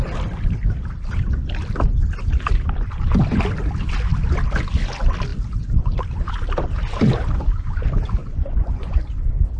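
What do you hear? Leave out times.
Choppy river water splashing and slapping against the hull of a canoe under way, in irregular splashes over a steady low rumble.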